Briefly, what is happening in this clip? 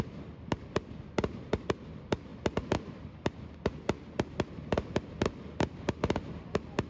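Fireworks display.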